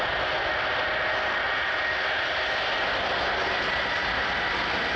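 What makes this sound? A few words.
jet engine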